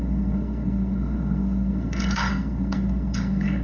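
Small bench vise being tightened on a wire: one sharp metal clink of the vise handle about two seconds in, then a few lighter clicks, over a steady low hum.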